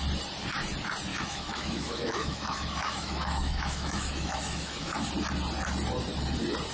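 Chalk tapping and scratching on a blackboard as numbers are written, an irregular run of quick sharp clicks, over a steady low hum.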